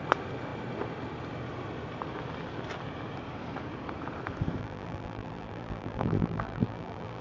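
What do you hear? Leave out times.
A 2005 Jeep Wrangler Unlimited Rubicon's 4.0-litre straight-six and drivetrain running steadily as it drives slowly over a rough dirt trail, heard from inside the cab.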